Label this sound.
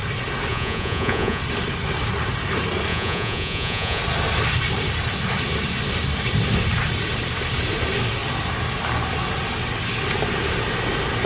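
garden hose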